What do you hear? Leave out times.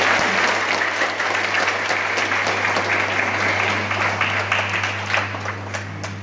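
Congregation applauding.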